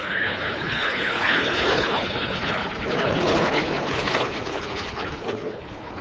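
Jet noise from the F-22 Raptor's twin afterburning turbofans during a flyby. The roar builds to its loudest about three seconds in, with a tone that slides down in pitch as the jet goes past, then eases off.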